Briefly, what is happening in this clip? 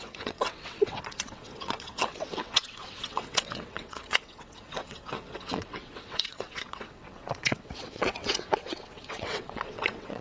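Close-miked chewing of soft braised meat.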